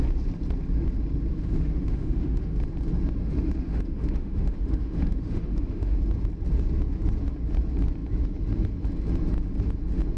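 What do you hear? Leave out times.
Steady low rumble in the cabin of a Boeing 737 rolling on the ground just after landing: engine noise mixed with the wheels running over the pavement.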